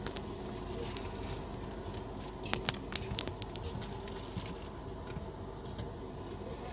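Running noise of a moving train heard from inside the coach: a steady low rumble from the wheels on the rails, with a short cluster of sharp clicks about two and a half to three and a half seconds in.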